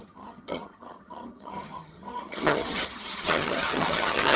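Chickens clucking faintly, then about halfway through a garden hose starts gushing water into a metal tub with a loud, steady splashing rush.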